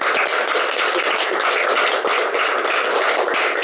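Audience applauding: a dense, steady patter of many hand claps that starts suddenly.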